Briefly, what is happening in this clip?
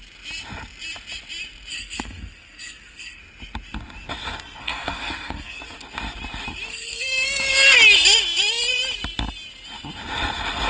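Snowmobile engine revving in passes.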